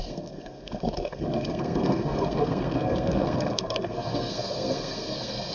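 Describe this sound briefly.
A scuba diver breathing through a regulator underwater.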